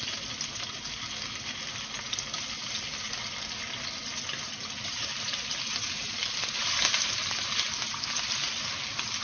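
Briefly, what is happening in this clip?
Cornflour-coated chicken pieces sizzling in hot oil in a wok.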